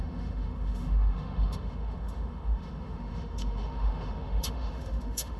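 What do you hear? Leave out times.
Steady low rumble of a car.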